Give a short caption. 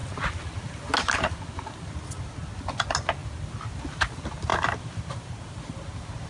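Irregular clicks and knocks of plastic toy tractors, a plastic toy wagon, a stone and a stick being handled.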